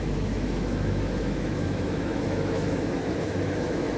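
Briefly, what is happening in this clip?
Large roll-fed fabric printing machine running: a steady mechanical drone with a constant hum.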